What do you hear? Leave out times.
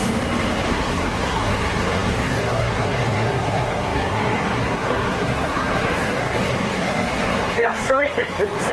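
A Class 66 diesel freight locomotive with an EMD two-stroke V12 engine passes, hauling an intermodal container train.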